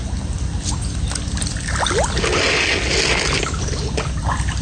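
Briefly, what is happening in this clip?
A boil of catfish rolling and splashing at the water's surface.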